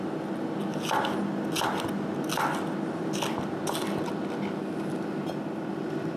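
Kitchen knife cutting a red kapya pepper into thin julienne strips, its blade knocking against a wooden cutting board about five times in the first part, unevenly spaced.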